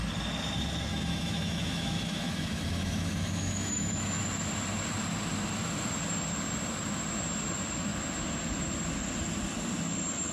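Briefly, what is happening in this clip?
Endeavour diesel railcar idling at the platform with a steady low hum.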